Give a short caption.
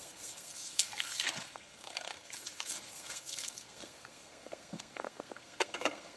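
Small splashes in lake water close to the shore, mixed with irregular rustling and clicking handling noise from feeder fishing tackle.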